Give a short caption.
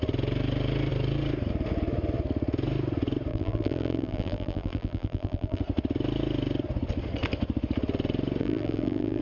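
Kawasaki KLR650's single-cylinder four-stroke engine pulling on a dirt trail, its pitch rising and falling with the throttle.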